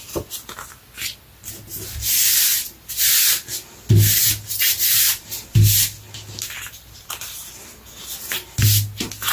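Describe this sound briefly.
Hands rubbing and smoothing a glued cardstock piece down onto another sheet: dry paper scraping and rustling in several strokes.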